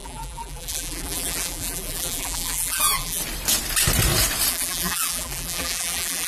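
Plastic baby walker rolling across a tiled floor: its wheels and frame rattle and click more often and more loudly as it goes, with a brief squeak about two and a half seconds in.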